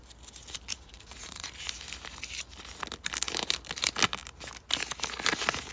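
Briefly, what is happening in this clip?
Kinder Joy egg packaging handled by hand: the foil seal on the plastic half-shell peeled and the plastic crinkled.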